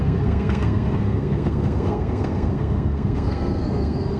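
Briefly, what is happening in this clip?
Heavy diesel site machinery giving a steady low rumble that slowly fades away.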